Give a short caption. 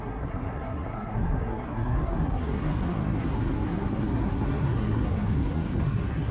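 Heavy surf breaking on a pebble beach, mixed with wind buffeting the microphone.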